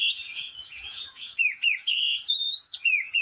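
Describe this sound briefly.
Caged Oriental magpie-robin singing.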